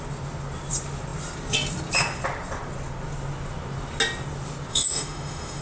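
Steel thali plate clinking about five times as it is handled and rubbed with oil by hand, the loudest clink near the end.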